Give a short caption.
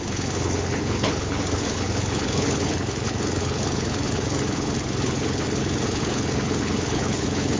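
Bus diesel engine idling with a rattle, heard from inside the passenger saloon.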